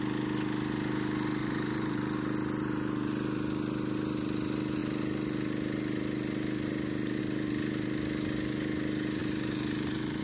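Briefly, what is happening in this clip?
Engine-driven 3-inch water pump running steadily after being throttled up, a constant engine drone with no change in speed.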